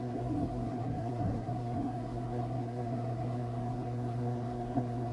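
A steady machine hum with several constant tones, holding at one level throughout. A faint click about five seconds in.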